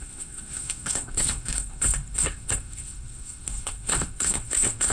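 A deck of tarot cards being shuffled by hand: a run of soft, irregular card clicks and slaps that gets busier in the last second or so.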